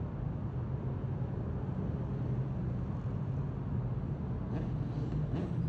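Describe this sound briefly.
Steady low rumble of street traffic, with motorbike and quad engines faintly rising in pitch now and then.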